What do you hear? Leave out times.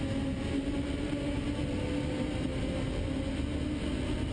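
Yamaha YZF-R1 sport bike's inline-four engine running hard at high road speed, its pitch wavering up and down over heavy wind rush.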